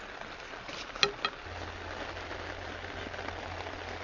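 Jumbo shimeji mushrooms sizzling as they cook, with two sharp clicks about a second in. A low steady hum comes in shortly after.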